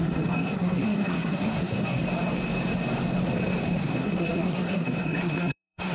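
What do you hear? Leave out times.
Loud, steady engine and machinery noise on an airport apron and inside an apron shuttle bus: a constant high whine over a low hum.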